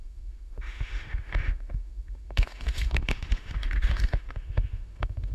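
Wind rumbling on an action camera's microphone, with bursts of rustle and a scatter of sharp knocks and scrapes as the camera on its hand-held pole is handled and swung around.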